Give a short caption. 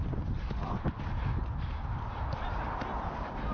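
Footsteps of a player running on artificial turf, with ball touches, over heavy wind rumble on a body-worn microphone.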